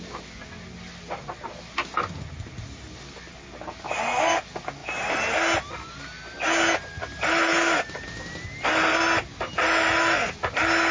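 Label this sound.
power drill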